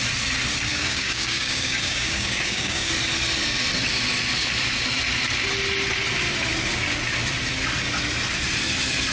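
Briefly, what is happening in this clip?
A battery-powered toy train's small motor and gears whirring steadily as it runs along plastic track, with faint stepped low notes underneath.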